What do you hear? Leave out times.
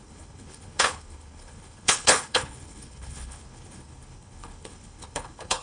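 Sharp clicks and taps of a small screwdriver and its screws against a MacBook Pro's aluminium bottom case.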